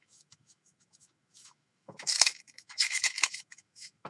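Hands handling paper and craft supplies on a cutting mat: a few faint taps, then about two seconds in, a second and a half of irregular rustling and scraping.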